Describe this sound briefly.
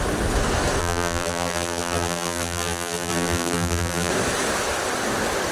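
Sea waves washing against rocks, with wind buffeting the microphone in low gusts.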